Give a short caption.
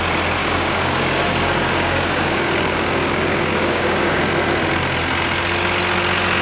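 Türk Fiat 55-46 tractor's diesel engine running steadily while the tractor pulls through deep mud.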